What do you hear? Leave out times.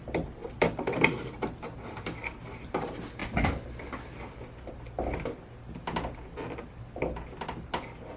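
Hands unplugging wire-harness connectors from an LCD TV's power board: irregular small plastic clicks and wire rattles.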